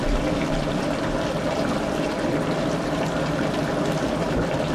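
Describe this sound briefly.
Chili simmering in a cast-iron Dutch oven on a hot burner: a steady bubbling sizzle.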